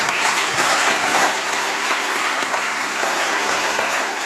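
Seated audience applauding: many hands clapping together in a dense, steady patter.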